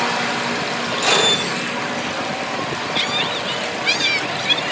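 Outdoor amusement-park background around a kiddie boat ride: a steady wash of noise with a short hiss about a second in, and a run of short, high chirps in the second half.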